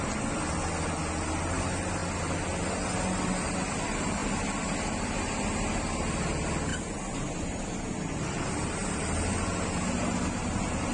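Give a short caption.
Bus engine and road noise heard on board a bus climbing a hill road, the engine note rising and falling.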